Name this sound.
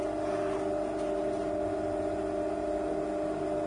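overlock machine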